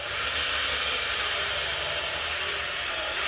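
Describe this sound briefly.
Electric motors of a radio-controlled scale-model Volvo wheel loader whining as it drives and works its bucket in wet mud.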